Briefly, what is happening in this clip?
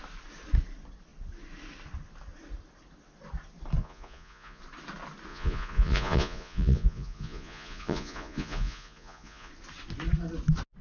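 Irregular footsteps, scuffs and knocks of a hiker picking her way over rock and shallow water in a mine entrance.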